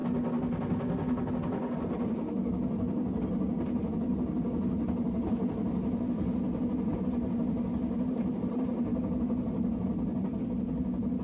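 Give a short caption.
Metre-gauge 2-10-2 tank steam locomotive 99 7245-6 running at speed, heard from right on the engine.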